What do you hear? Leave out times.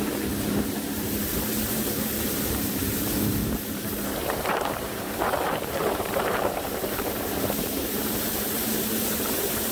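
Jet ski engine running with a steady drone, with wind buffeting the microphone and water rushing past the hull.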